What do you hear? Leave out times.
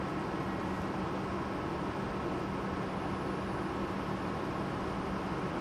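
Steady electric hum and blower noise from a Rhaetian Railway electric multiple unit standing at the platform.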